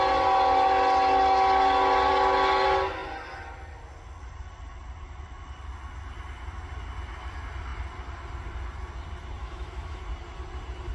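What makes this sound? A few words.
train horn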